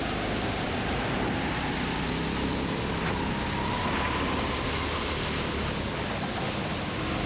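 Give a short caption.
Onboard sound of a go-kart running hard on a track, its engine note rising and falling with speed through the corners over a steady rush of noise.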